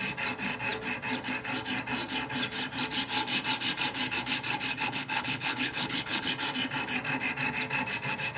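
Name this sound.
knife sharpener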